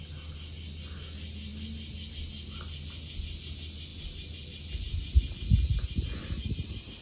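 Insects chirring: a steady high buzz that pulses quickly and evenly. A couple of soft low thumps come about five seconds in.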